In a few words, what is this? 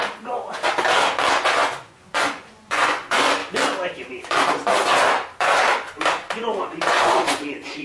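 duct tape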